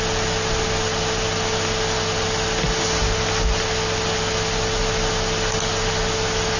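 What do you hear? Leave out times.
Steady electrical hum on the recording, with a few faint scattered clicks.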